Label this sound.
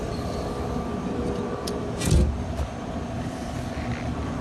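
hatch lid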